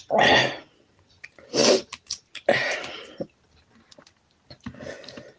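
Close-up eating sounds of boiled crawfish being peeled and eaten by hand: sharp clicks of shell breaking and about five short, noisy mouth sounds.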